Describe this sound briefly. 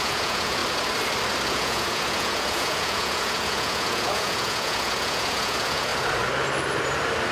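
Street traffic.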